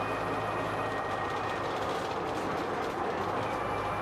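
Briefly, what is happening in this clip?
Bristol VR double-decker bus heard from the upper deck while under way: a steady low engine drone with a high whine over it, and frequent rattles from the body and fittings.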